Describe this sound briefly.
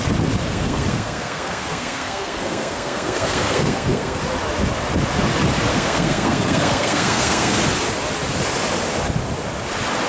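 Surf washing on a sandy beach.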